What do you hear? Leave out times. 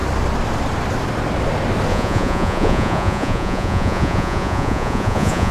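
Street traffic: cars, buses and trucks running past with a steady engine hum.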